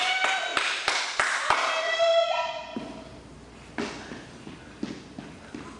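Sharp taps about three a second under a man's voice vocalizing on held and sliding notes; after about two and a half seconds both stop, leaving a few scattered soft thumps.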